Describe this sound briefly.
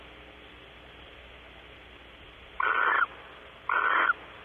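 Barn owl calling.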